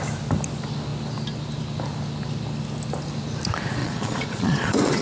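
Water poured faintly from a stainless steel kettle into a shallow clear plastic tray, over a low steady hum, with a few light knocks, the sharpest about four and a half seconds in.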